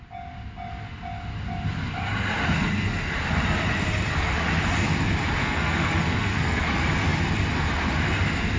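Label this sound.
level crossing bell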